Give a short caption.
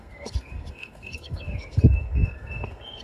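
Wind gusting on the microphone in low rumbles.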